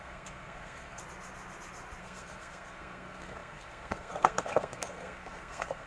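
Cardboard pizza box being handled, its lid pushed down: a cluster of light taps and rustles about three and a half seconds in, with a few more a second or so later, over a steady low hum.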